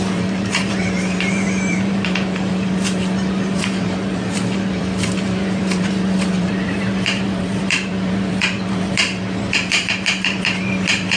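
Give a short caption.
Kitchen knife chopping vegetables (carrot, green onion, shallot) on a wooden cutting board.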